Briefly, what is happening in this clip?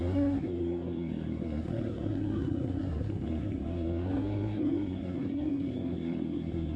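Motorcycle engine running, its pitch rising and falling as the throttle is opened and closed, over a constant clattering rattle.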